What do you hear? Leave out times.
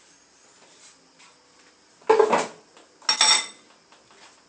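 Kitchen knife scraping and tapping on a wooden cutting board as sliced tomatoes are pushed off into a ceramic bowl, in a run of short strokes.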